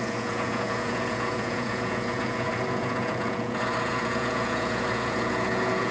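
Milling machine spindle running with a half-inch carbide end mill side-cutting a 4130 chrome-moly steel tube: a steady machining whine and hiss, whose higher noise changes about three and a half seconds in.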